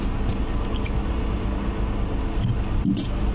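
Scissors snipping through a short length of cotton drawstring, one sharp snip about two and a half seconds in, preceded by a few faint handling clicks over steady low background noise.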